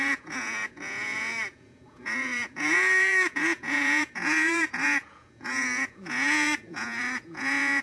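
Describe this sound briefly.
A tune played on a duck call: quick runs of short honking quack notes that shift up and down in pitch, in phrases with short pauses between them.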